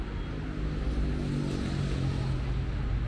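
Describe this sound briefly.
City street traffic: a steady low rumble of passing cars.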